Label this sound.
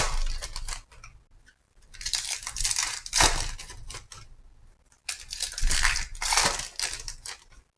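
card pack wrapper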